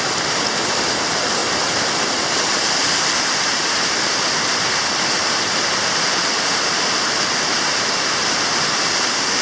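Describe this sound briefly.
River whitewater rapids rushing loudly and steadily: one unbroken wash of churning water.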